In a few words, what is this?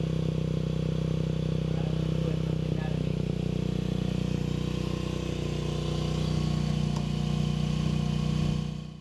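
scooter engine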